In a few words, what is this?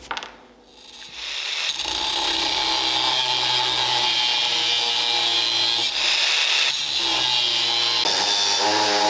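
angle grinder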